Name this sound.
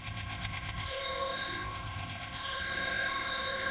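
train horn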